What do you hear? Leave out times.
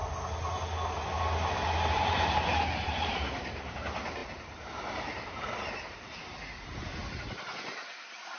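Freight train passing close by.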